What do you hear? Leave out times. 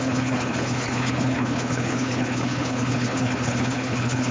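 Small tractor's diesel engine running steadily, driving a mini round baler through its PTO shaft, with the baler's machinery turning.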